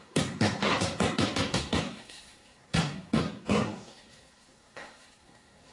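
Metal saucepan holding a steamed chocolate cake tapped against a table to loosen the cake: a quick run of knocks for about two and a half seconds, then four spaced single knocks, the last one fainter.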